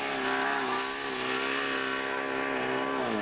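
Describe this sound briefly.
Portable fire pump's engine running at high, steady speed.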